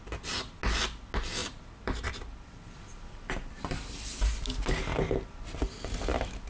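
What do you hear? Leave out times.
White chalk writing on a small chalkboard close to the microphone: short, irregular scratching strokes one after another.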